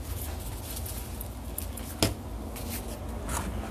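Kitchen room noise with a steady low hum, faint handling ticks and one sharp knock a little over two seconds in.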